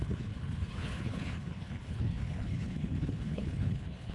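Land Rover SUV's gasoline engine rumbling low and steady as the SUV crawls down a steep rock grade, with a brief hiss about a second in.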